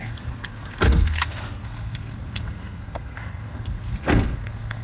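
Two heavy thuds about three seconds apart, car doors being shut as the occupants get out, over a steady low hum.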